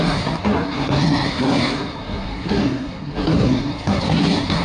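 Punches landing on a hanging heavy bag: a run of irregular thuds, the loudest about three and a half seconds in.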